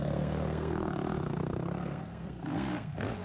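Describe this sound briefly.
Enduro motorcycle engine revving up and down under changing throttle, with a few sharp clattering knocks.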